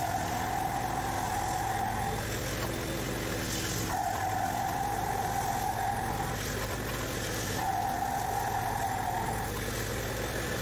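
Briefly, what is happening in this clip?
Walk-behind power trowel's small gasoline engine running steadily under load as it finishes a concrete slab.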